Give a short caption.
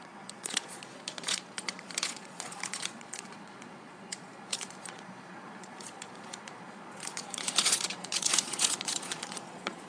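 Clear plastic bags crinkling in irregular bursts as the toys inside them are handled and turned over.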